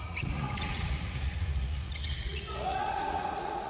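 Badminton rally on a wooden indoor court: several sharp racket strikes on the shuttlecock in the first couple of seconds, among short sneaker squeaks. A held, voice-like call runs through the last second or so.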